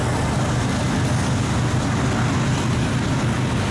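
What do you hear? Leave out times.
Union Pacific GE ES44AC (C45ACCTE) locomotive's multi-chime air horn sounding two long blasts, a short one and a final long one, the standard grade-crossing signal, over the rumble of the approaching diesel locomotives. After the last blast the locomotives pass and the steel wheels of double-stack intermodal well cars roll by steadily.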